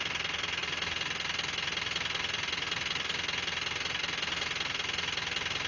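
Steady low machine hum under a constant high-pitched hiss, with no distinct events.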